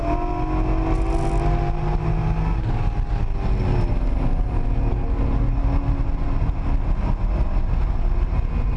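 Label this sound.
car engine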